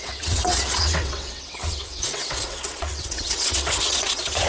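Kitchen knife cutting pineapple on a cutting board: scattered light taps and clicks of the blade against the board, coming thicker and louder near the end, over a low background rumble.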